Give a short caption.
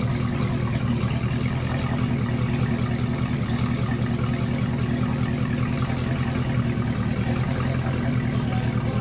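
Freshly rebuilt Volvo Penta 5.7L GXi-J marine V8 running steadily at a constant speed, with no revving.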